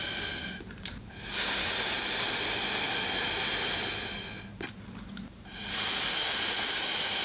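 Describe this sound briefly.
Air blown through a plastic drinking straw onto wet acrylic pouring paint, pushing the paint out into petals.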